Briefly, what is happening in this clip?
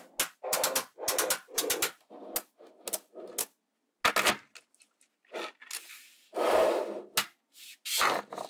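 Small steel neodymium magnet balls clicking and clacking sharply as blocks of them snap together, with longer rattling scrapes as the packed rows shift and slide.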